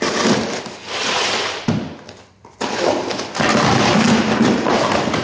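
Cardboard box being opened by hand: the flaps pulled apart and the packed contents rustling and scraping. The scratching comes in two stretches, with a short pause about two seconds in.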